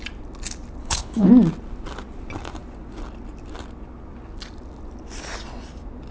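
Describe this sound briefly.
Close-up chewing and crunching while eating fried danggit (dried rabbitfish), beef tapa and rice by hand, with many small sharp mouth clicks.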